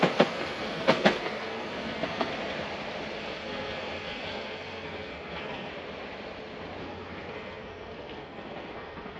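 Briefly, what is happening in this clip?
A train passing on the track, its wheels clicking over rail joints in a rapid rhythm.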